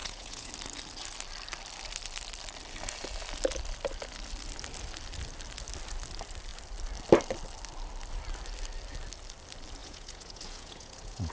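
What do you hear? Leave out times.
Thick Kaiserschmarrn batter poured into pans of hot butter, fizzing and sizzling as it starts to fry.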